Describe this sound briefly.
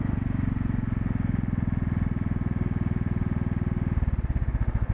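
Kohler engine of a John Deere Scotts lawn tractor running steadily.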